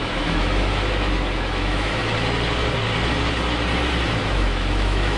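Inside a Scania N310UA bus: its rear-mounted engine runs with a steady low drone under a broad, even cabin noise.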